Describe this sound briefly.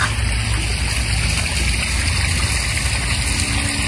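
Steady rush of running water from a backyard koi pond.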